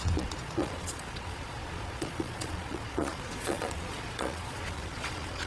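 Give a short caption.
Foil sealant pouch crinkling and crackling as a gloved hand squeezes it to pipe out a bead of sealant, with scattered small clicks and a few louder handling rustles, over a low steady hum.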